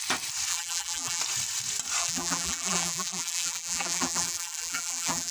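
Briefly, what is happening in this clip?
Sliced onions sizzling in hot oil in a steel karahi, stirred with a metal spatula that scrapes and clinks against the pan every so often over the steady frying hiss.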